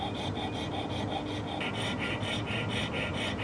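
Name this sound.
scroll saw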